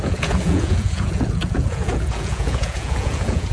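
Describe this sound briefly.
Wind buffeting the microphone on a moving boat, over the rush of water churning along the hull.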